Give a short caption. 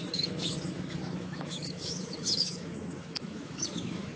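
Baby macaque giving many short, high-pitched squeals in quick succession while being grabbed and held down by a bigger monkey.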